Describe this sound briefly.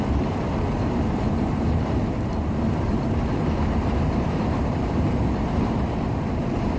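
Cabin sound of a 2017 Blue Bird Vision propane school bus driving at road speed: its propane Ford V10 engine running steadily under loud road and wind noise.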